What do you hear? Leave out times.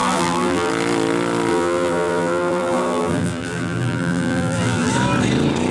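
ATV engine revving hard as the four-wheeler spins its tyres through deep mud.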